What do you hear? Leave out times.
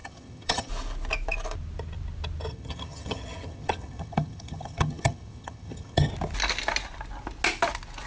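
Tinplate toy parts clinking and clicking as they are handled and taken apart, in scattered clusters of sharp metal clicks and knocks with quieter gaps between.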